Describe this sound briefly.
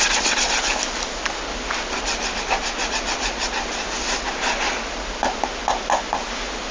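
Sheets of paper rustling and crinkling under a cat's paws as it steps and shifts on them, with scattered sharp crackles and clicks.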